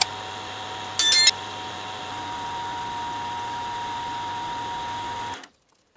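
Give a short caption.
Hafco AL336 geared-head metal lathe running with a steady hum and whine while facing the top of a bolt head.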